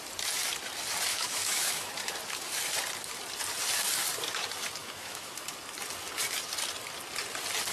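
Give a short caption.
Dry fibrous sheath and dead leaves being torn and pulled off a tree trunk by hand.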